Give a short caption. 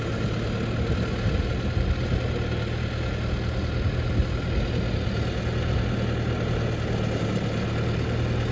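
Deutz farm tractor's diesel engine running steadily under load while pulling a rear-mounted mower through grass.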